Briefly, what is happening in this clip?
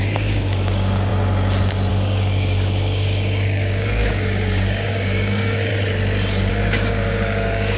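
Komatsu PC75 mini excavator's diesel engine running steadily, with a few short sharp knocks from the machine at work.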